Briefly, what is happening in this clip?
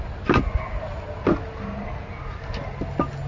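Scattered wooden knocks and clatter as split firewood and wooden pallets are handled and set down.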